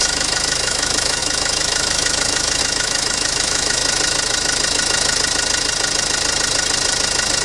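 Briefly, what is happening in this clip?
Mercedes-Benz OM651 2.1-litre four-cylinder twin-turbo diesel running at low revs, heard from a microphone inside the engine bay: steady diesel clatter with faint whines layered over it.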